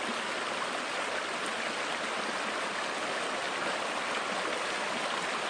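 Shallow rocky stream rushing steadily over and between stones, an even, unbroken wash of water.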